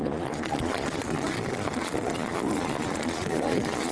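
Outdoor city street ambience: a steady rush of wind on the microphone over passing traffic noise.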